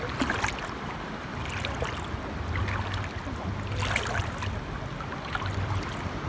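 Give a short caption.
Shallow sea water lapping and splashing.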